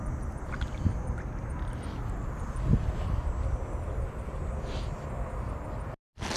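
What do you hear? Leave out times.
Wind buffeting the microphone of a body-worn action camera.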